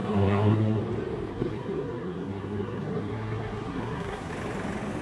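Ford GT's supercharged V8 running, with a short rise in revs about half a second in, then settling back to a steady run.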